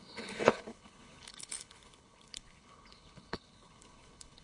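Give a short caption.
Scattered knocks and taps, like work on wood.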